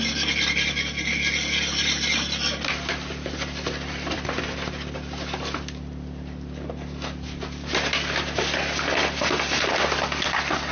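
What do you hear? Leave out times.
A Danish dough whisk scraping and stirring sourdough batter in a ceramic mixing bowl.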